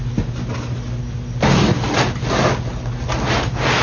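Rugs being dragged and shifted against each other and the floor: several rustling, scraping swishes from about halfway through, over a steady low hum.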